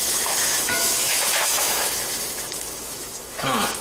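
Butter sizzling in a hot cast iron skillet under a grilled cheese sandwich, dying down over a few seconds. A brief low voice sound near the end.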